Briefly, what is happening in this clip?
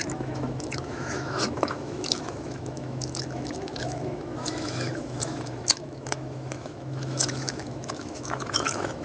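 Close-miked chewing and biting of boiled frog, with many short sharp crunches of small bones and wet mouth sounds.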